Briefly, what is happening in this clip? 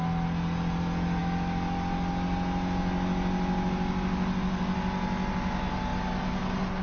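BMW 318ti Cup race car's four-cylinder engine heard from inside the stripped cabin, pulling hard through the gears.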